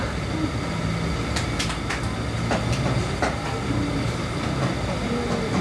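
A steady rumbling room noise with scattered short clicks and a few brief, faint voices in the background.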